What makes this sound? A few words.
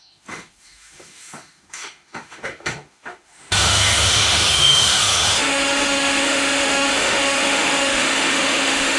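power saw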